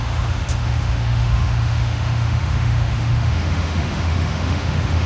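Steady low rumble and hiss of a large store's background noise, with no distinct events.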